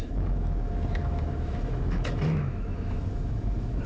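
Steady low road and engine rumble heard from inside a moving car's cabin, with a few faint clicks.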